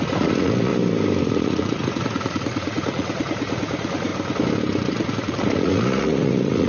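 Isuzu 4HL1 four-cylinder turbo-diesel revving up high and dropping back to idle, twice. The accelerator responds again once the wiring is moved, which points to a wiring fault behind its low power and missing RPM.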